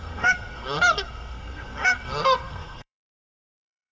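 Goose honking: four short honks in two pairs, over a faint low hum, ending abruptly about three seconds in.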